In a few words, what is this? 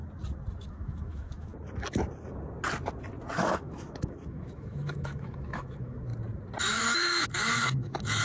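cordless drill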